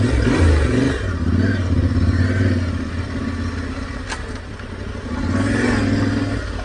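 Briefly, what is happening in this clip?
Yamaha Ténéré 700's parallel-twin engine running under way, its pitch rising and falling as the throttle opens and closes.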